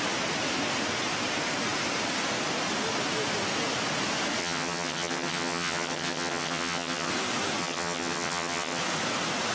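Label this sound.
waterfall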